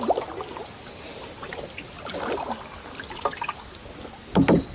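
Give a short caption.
Bumps and shuffling against the hull of a small open boat.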